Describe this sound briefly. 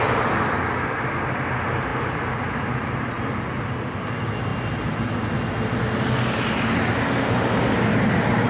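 Street traffic, with cars and a motor scooter passing one after another. A low-floor electric tram draws near and passes.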